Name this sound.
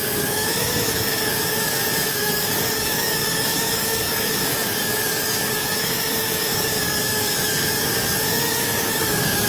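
drone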